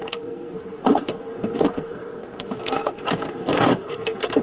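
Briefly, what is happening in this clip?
Sharp clicks and knocks of a metal SYNC 3 APIM module being worked loose and lifted off the back of the screen.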